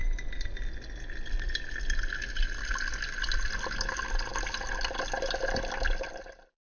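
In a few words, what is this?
water dispenser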